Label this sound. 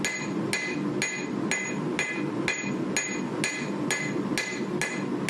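hammer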